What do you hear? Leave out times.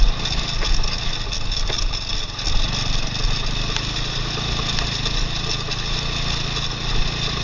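Engine of a two-wheel-drive off-road motorcycle running steadily while riding.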